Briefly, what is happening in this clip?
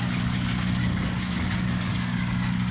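Tractor diesel engine running steadily as it pulls a mounted seed drill through tilled soil.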